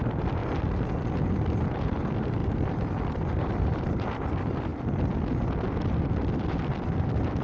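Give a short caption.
Steady wind rushing over the microphone of a camera mounted on a moving electric scooter.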